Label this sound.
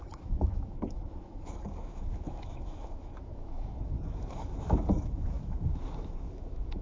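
fishing reel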